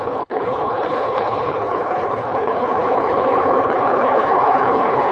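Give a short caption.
A narrow gauge train running and growing steadily louder as it draws closer.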